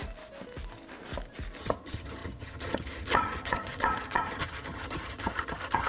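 Knife cutting through a crisp baked puff pastry crust: a run of crackling crunches, with four sharp, louder cracks about halfway through.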